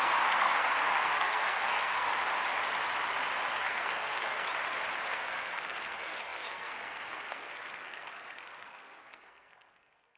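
Applause, loud at first and fading out over the last few seconds.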